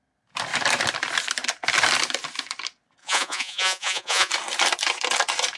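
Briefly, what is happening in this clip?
Plastic food pouches crinkling and being torn open by hand, in several bursts of crackling.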